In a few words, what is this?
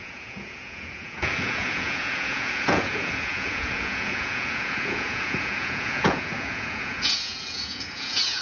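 circular saw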